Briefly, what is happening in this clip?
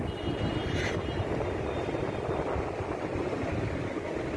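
Tractor engines running steadily as a convoy of tractors drives past.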